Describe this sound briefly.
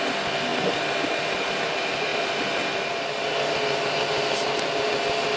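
3D printer printing a case part: a steady fan whir with stepper-motor tones that shift in pitch as the head moves.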